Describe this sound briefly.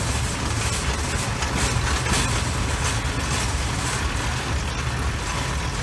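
Steel wheels of a pedal-powered rail bike rolling along the rails.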